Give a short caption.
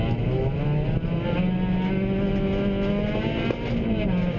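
Suzuki Swift rally car engine heard from inside the cabin, driven hard on a special stage. Its pitch climbs through the gears and drops back at each change, wavers unsteadily.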